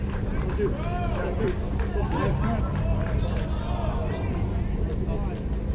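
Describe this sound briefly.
Distant players' voices and calls echoing in a large air-supported sports dome, over a steady low hum, with a few sharp clicks.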